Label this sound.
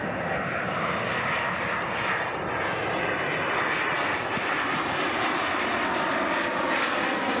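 jet airliner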